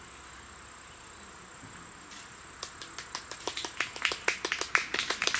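Scattered hand-clapping from a small number of spectators. It starts about two and a half seconds in and grows denser and louder.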